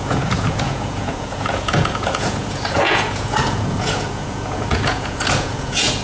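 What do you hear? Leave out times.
Metal top frame of an Xbox One X being worked back into place on the console by hand: scattered light metallic taps, clicks and scrapes.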